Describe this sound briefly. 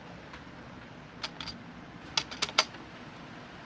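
Sharp clicks over a steady low background noise.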